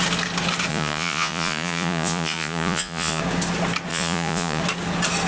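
City street traffic: a vehicle engine hums steadily under scattered short clicks and knocks.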